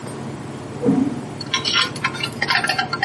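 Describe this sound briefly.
Small metallic clicks and ticks of a hand screwdriver working a 10-32 screw into a metal recorder case.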